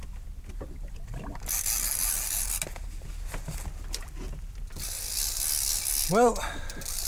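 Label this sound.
fishing reel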